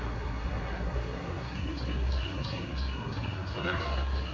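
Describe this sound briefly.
Animal chirping.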